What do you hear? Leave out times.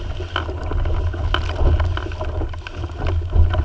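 Water slapping and splashing irregularly against the hull of a small inflatable sailing dinghy under way, with a steady low wind rumble on the microphone.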